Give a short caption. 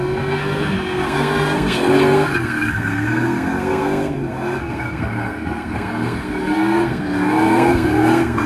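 Pickup truck doing a burnout in circles: the engine revs rise and fall again and again while the rear tires spin and squeal on the pavement.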